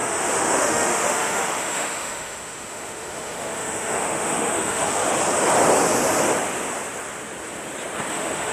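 Small waves breaking and washing up on a sandy beach, the surf swelling and easing twice.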